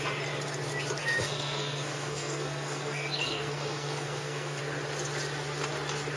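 Labrador puppies scrabbling and shuffling in loose wood shavings, with small scratchy clicks and a few short, faint high squeaks over a steady low hum.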